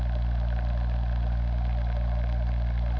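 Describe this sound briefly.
Steady, unchanging machine hum, like a small motor running continuously, with a deep drone and a higher buzzing band above it.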